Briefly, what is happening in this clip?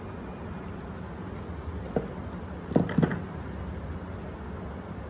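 Small metal clicks from pliers and a ceiling fan's mounting bolt and nut being handled.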